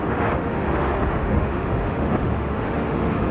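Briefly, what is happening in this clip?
Motorcycle riding noise.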